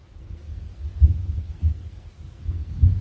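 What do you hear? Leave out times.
Distant thunder.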